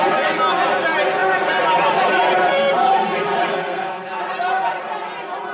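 Many men's voices shouting over one another in open-outcry trading on a metal exchange ring, a dense, loud babble of traders calling their deals.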